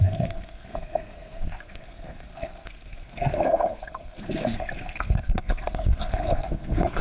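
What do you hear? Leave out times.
Muffled underwater sound of water moving and bubbling against a submerged camera as a swimmer strokes close by, with a steady hum and scattered brief knocks.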